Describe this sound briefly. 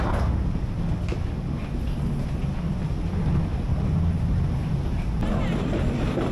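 Steady low rumble of airport apron and aircraft noise heard from the gate and jet bridge, with a few scattered knocks and faint background voices.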